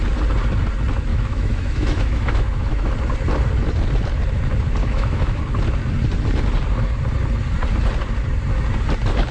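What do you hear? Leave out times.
Wind buffeting the microphone over the rumble of a 27.5+ hardtail mountain bike's tyres on a rough dirt single track, with frequent small knocks and rattles as it rides over bumps.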